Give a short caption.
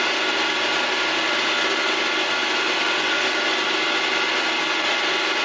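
Milling machine running.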